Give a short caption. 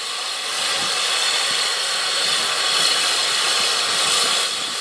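Narrow-gauge steam locomotive running slowly toward and past with a steady hiss of steam.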